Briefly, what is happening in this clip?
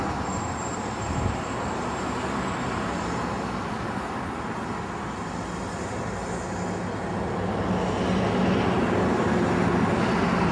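Zillertalbahn diesel railcar approaching along the track.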